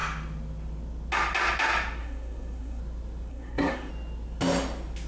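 Short knocks and clinks of dishes and kitchen items being handled at a kitchen sink, about six in all, the loudest a quick pair about one and a half seconds in and one about four and a half seconds in, over a low steady hum.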